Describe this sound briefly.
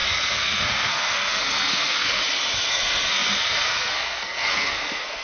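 Titan hand drill driving a paddle mixer whisk through mortar in a bucket.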